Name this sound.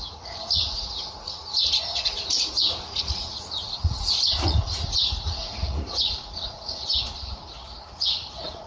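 bird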